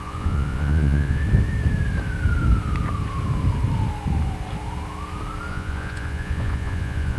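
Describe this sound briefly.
Emergency-vehicle siren in a slow wail.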